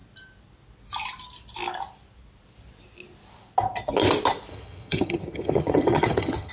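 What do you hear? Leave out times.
Water poured from a glass measuring cylinder into a copper calorimeter can. Light glass clinks and knocks from handling the cylinder come first.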